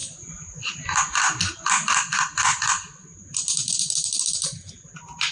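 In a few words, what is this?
computer mouse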